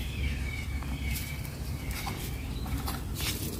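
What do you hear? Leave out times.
Soft rustling and scattered light clicks of gloved hands working Burro's Tail cuttings into gritty perlite potting mix, over a steady low rumble.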